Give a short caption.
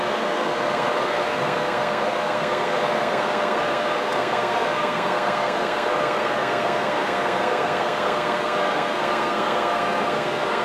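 Steady mechanical hum with a constant whine riding on it, like a running fan or appliance motor.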